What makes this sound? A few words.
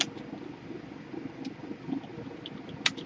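keyboard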